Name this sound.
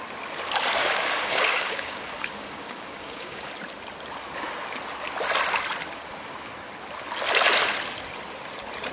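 waves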